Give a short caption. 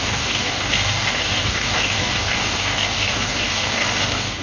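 Cauliflower and lamb curry sizzling and bubbling in a pan on the stove: a steady hiss dotted with many small pops and spits.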